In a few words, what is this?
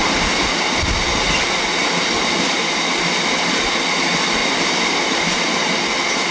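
freight train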